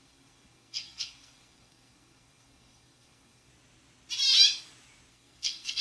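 Zebra finches calling: two short soft calls about half a second in, then a louder, longer call around the middle, followed a second later by a cluster of several more calls.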